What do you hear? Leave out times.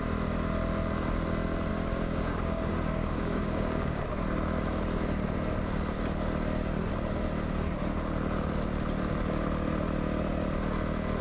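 250cc single-cylinder dual-sport motorcycle engine running under way at a steady pace.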